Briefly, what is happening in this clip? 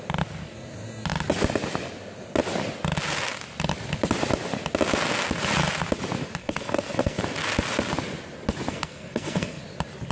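Aerial fireworks bursting.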